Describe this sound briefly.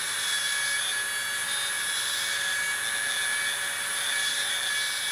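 A high-speed rotary tool runs steadily with a small abrasive stone grinding a small steel part. A gritty grinding rasp comes and goes over the motor's steady whine.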